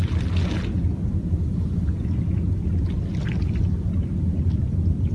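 Waterside ambience at a seawall: a steady low rumble throughout, with a soft swishing wash about half a second in and a fainter one about three and a half seconds in.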